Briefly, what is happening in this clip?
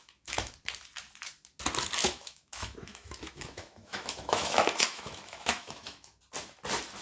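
Foil-wrapped Upper Deck CHL Hockey card packs crinkling in irregular bursts as they are pulled by hand out of the cardboard hobby box and set down, with a few light knocks from handling.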